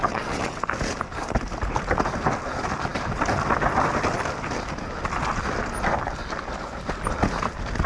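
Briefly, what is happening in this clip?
Mountain bike moving over rough, stony trail: a dense clatter of tyres, chain and frame knocking, over a steady low rumble.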